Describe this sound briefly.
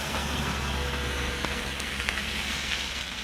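Interior sound of a MAZ-105 city bus.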